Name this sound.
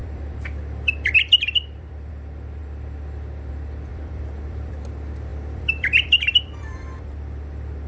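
bulbul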